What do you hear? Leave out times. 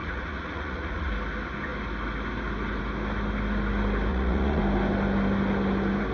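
A motor vehicle engine running out of sight.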